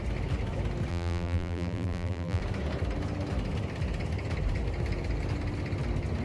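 Diesel engine of a wooden abra water taxi idling with a steady low rumble.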